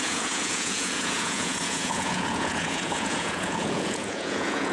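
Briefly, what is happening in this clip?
Drift trike's hard plastic rear wheels sliding sideways on asphalt, a steady rough scraping rush.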